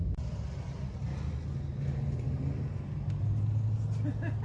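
Car engine running with a low exhaust drone, which deepens and grows stronger about three seconds in.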